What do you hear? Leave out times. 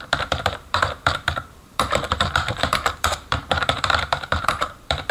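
Computer keyboard typing: quick runs of keystrokes in bursts, with short pauses between them.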